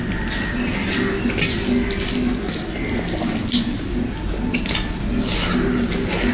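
Soft wet squishing and scattered light clicks of fingers mixing rice with vegetable curry on a steel plate, with chewing, over a faint steady low hum.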